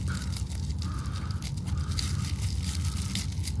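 Scissors snipping through packing tape on a small bubble-wrapped packet, with the plastic crinkling and rustling in the hand in irregular short bursts.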